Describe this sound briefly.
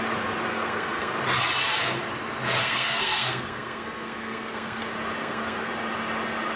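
Daewoo ACE HM 800 horizontal machining center running.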